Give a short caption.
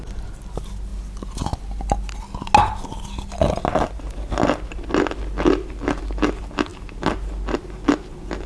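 Close-miked chewing of a lump of Turkestan white clay.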